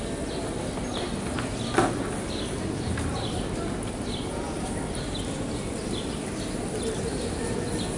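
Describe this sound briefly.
Open-air ambience of a pedestrian city square: a steady low murmur of distant voices and city background.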